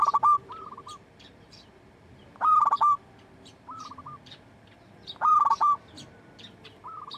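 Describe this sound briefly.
Zebra dove (perkutut) singing its rolling coo.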